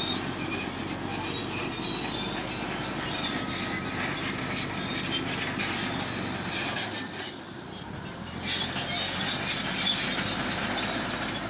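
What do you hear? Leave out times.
Caterpillar D8K bulldozer working: its diesel engine running under load while the steel tracks squeal and clank.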